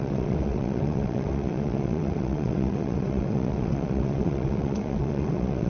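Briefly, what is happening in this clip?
Airliner cabin noise during the climb: engines and rushing air heard from inside the cabin as a steady, low-pitched noise that doesn't change.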